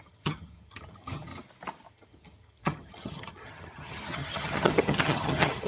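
Handling noise among rubber hoses and plastic fittings. There is a sharp knock about half a second in and another near the middle, then rustling and clattering with scattered clicks that grows louder over the last three seconds.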